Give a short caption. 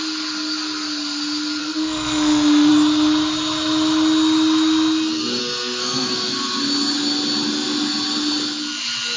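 Compressed-air spray gun spraying paint in a rapid series of short hissing bursts.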